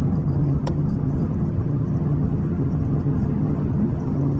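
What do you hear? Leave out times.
Car engine and tyre noise heard from inside the cabin while driving, a steady low hum.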